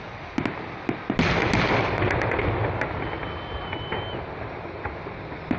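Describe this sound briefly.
Fireworks display.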